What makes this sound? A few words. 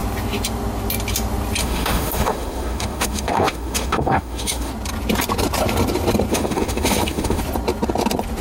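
outlet wiring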